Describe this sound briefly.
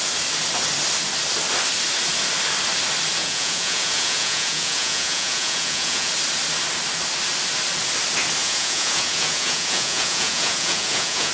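Mazak Optiplex 3015 fiber laser cutting 1.0 mm zinc-galvanized steel sheet: a loud, steady hiss of nitrogen assist gas jetting from the cutting nozzle, with a fine, fast crackle running through it.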